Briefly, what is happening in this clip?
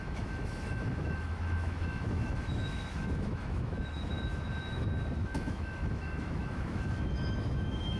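Freight train's cars (tank cars, covered hoppers, a boxcar) rolling past on yard track: a steady low rumble of steel wheels on rail.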